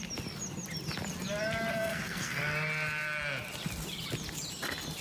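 Sheep bleating: a short, higher bleat about a second in, then a longer, lower, quavering bleat lasting about a second. Birds chirp faintly and a sharp click sounds once near the end.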